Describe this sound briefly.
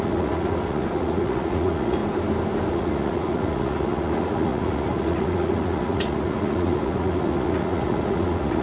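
Hoover Link X Care HLX C10DRGR condenser tumble dryer running steadily mid-cycle, a constant hum with a few sharp clicks scattered through.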